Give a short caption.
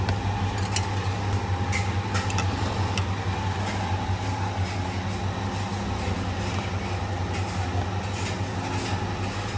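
A steady low drone, with scattered light clinks of porcelain bowls, spoons and a metal noodle strainer as bowls of noodle soup are made up.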